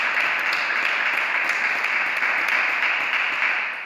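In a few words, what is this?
applause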